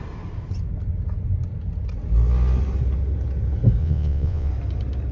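2013 Dodge Avenger driving, heard from inside the cabin: a low engine and road rumble that grows louder about two seconds in as the car pulls along. A single sharp knock comes about three and a half seconds in.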